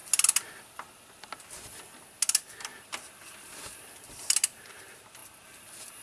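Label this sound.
ratchet wrench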